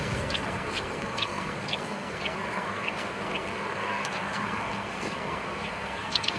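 A small bird chirping in short high notes, about one every half second, with a quicker flurry of chirps near the end, over faint open-air background.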